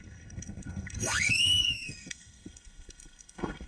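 Underwater ambience with a low rumble. About a second in, one whistle-like tone sweeps sharply up in pitch and then sinks slowly, lasting about a second. A short faint burst comes near the end.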